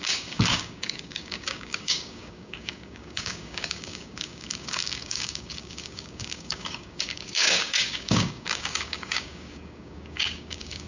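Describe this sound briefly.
Plastic cling wrap rustling and crinkling as it is handled.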